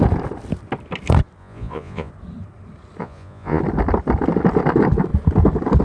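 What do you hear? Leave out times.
Hard plastic wheels of a toddler's ride-on toy rolling and rattling over a rough concrete path, in two stretches separated by a lull.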